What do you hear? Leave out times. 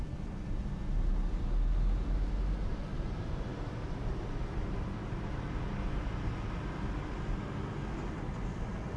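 Scania R450 truck on the move: its 13-litre inline-six diesel gives a steady, deep rumble under continuous road noise.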